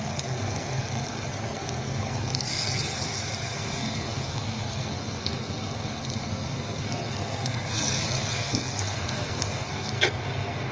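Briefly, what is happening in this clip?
Grated bottle gourd and gram-flour batter fritters deep-frying in hot oil in an iron kadhai: a steady sizzle that flares up several times as fresh handfuls of batter are dropped into the oil.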